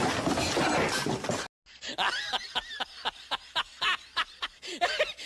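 A loud, noisy burst lasting under two seconds. Then, after a brief gap, a long run of rapid laughter, about five short pulses a second, dubbed over the footage of the laughing lion.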